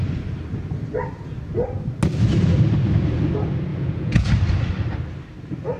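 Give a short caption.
Aerial firework shells bursting in a display.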